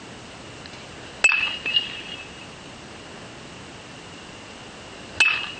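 A metal baseball bat hitting a ball twice, about four seconds apart, each hit a sharp ping with a short ringing tail. A smaller knock follows about half a second after the first hit.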